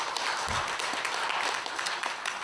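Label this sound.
applause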